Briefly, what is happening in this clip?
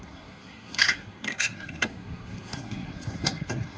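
Metal clinking and clattering as a new lawnmower blade, its washer and bolt are handled and fitted onto the mower's blade spindle: a scatter of sharp clinks.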